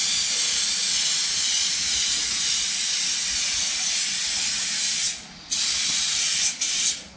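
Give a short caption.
Aerosol spray-paint can hissing in long steady passes, broken by a few short pauses, and ending in several short bursts.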